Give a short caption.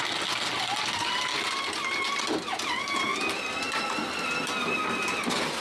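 Battery-powered ride-on toy truck running, its electric motor giving a steady whine that dips briefly a few times, over gear rattle and scattered clicks.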